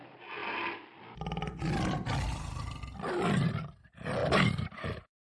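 Tiger roaring and growling several times in a row, each call about a second long, with a brief break near the end.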